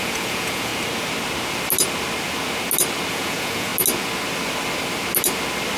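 Five faint mouse-button clicks about a second apart, each a quick double tick of press and release.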